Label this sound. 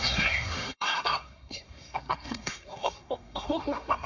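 cat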